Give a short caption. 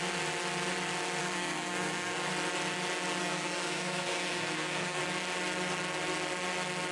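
Electric motors and propellers of a DJI S900 hexacopter droning steadily, heard from the camera on board.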